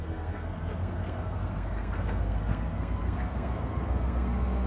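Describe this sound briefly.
Diesel-electric locomotive engine idling with a steady low rumble and a high whine.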